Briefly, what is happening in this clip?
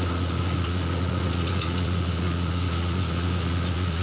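Borewell drilling rig running steadily, with a strong low engine hum, as water and cuttings are blown out of the bore.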